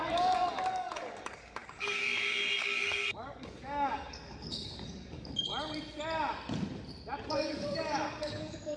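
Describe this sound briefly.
A basketball bouncing on a gym's hardwood floor among players' and spectators' voices in a large echoing hall.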